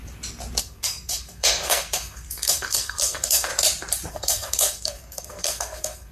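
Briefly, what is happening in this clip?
Italian greyhound licking and lapping wet food from a ceramic plate.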